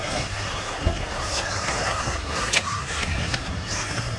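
Electric 1/10-scale RC off-road buggies racing on a dirt track: motors whining up and down and tyres on the dirt, with two sharp knocks, about a second in and near three seconds in.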